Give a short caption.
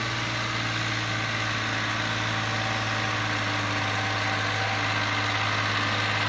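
Sonalika DI-45 RX diesel tractor engine running steadily under load as it pulls a trolley of soil across loose, dug ground, getting a little louder as it comes closer.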